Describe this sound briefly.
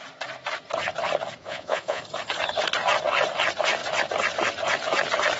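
Eggs and batter being beaten by hand in a bowl with a fork and a coil whisk.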